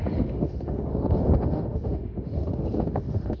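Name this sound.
rooster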